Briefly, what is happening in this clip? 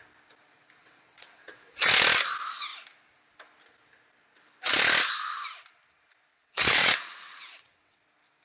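Impact wrench spinning off the wheel's lug nuts.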